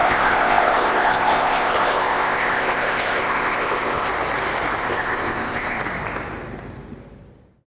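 A congregation clapping hands in sustained applause for a newly married couple. It fades out over the last two seconds.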